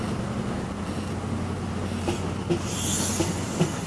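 Mark 3 coaches of a departing InterCity 125 (HST) rolling past at low speed, with wheels clicking over rail joints in an uneven rhythm. A brief high hiss or squeal comes about three seconds in.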